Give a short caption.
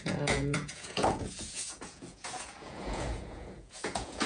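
Paper card and plastic stencils being picked up, slid and set down on a craft table: scattered light clicks and knocks.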